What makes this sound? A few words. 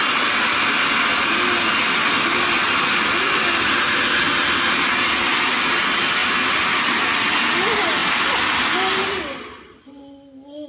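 hairdryer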